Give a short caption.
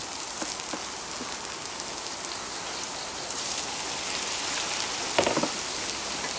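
Shredded pumpkin pancakes sizzling steadily in oil on a cast-iron pot-lid griddle, with a few sharp taps and scrapes of the metal spatula and wooden turner against the lid.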